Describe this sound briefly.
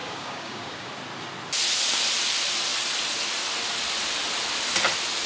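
Food deep-frying in a vat of bubbling oil.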